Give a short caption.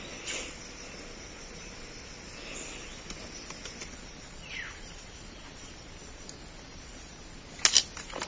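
A machete chopping at the base of a bamboo shoot in dry bamboo litter: many sharp chops and crackles of leaves over a steady high insect drone.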